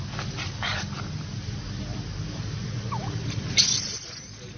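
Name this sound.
monkey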